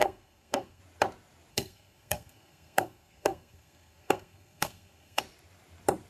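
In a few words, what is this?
wood chopping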